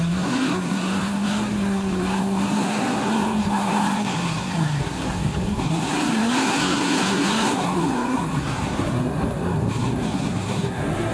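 Lifted GMC Suburban's engine revving twice as it drives through the mud bog. Each rev rises, holds for a couple of seconds and falls, the second one about six seconds in. A rush of hiss comes with the second rev.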